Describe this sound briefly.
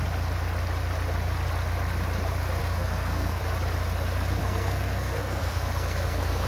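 Water cascading in two jets through and over a canal lock's top gate into the lock chamber, a steady rushing noise.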